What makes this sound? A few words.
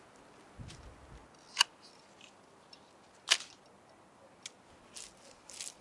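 clicks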